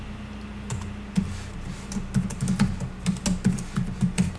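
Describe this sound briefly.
Typing on a computer keyboard.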